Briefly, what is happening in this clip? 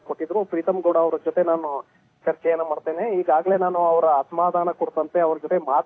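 Speech only: a man speaking in Kannada over a telephone line, his voice thin and narrow.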